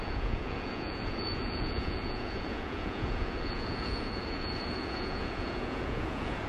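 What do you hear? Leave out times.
Freight wagons rolling past on the rails.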